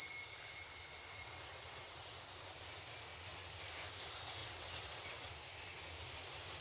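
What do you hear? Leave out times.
Long freight train of open wagons rolling past, its wheels squealing in two steady high-pitched tones over the rolling noise as the train brakes toward a stop.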